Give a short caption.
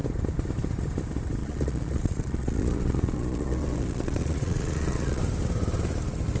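Trials motorcycle engine running at low revs, the revs rising and falling now and then.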